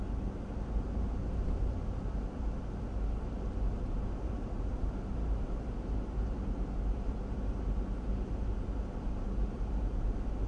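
Steady road and engine noise heard from inside a moving vehicle cruising at a constant speed, mostly a low rumble.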